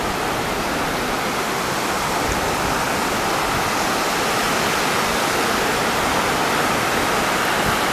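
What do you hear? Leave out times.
Steady rushing of surf washing up the beach at the water's edge, slowly growing louder.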